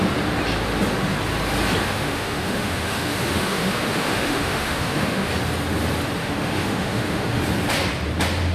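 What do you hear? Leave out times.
Steady noise of a broccolini packing line running.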